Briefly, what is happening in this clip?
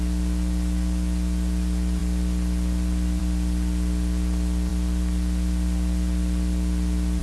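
Steady electrical hum with a faint hiss, unchanging throughout; no sound from the pictured scene.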